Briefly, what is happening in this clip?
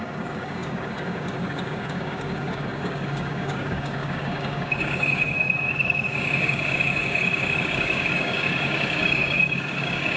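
Metal lathe switching on and running steadily, its spindle and gearing humming.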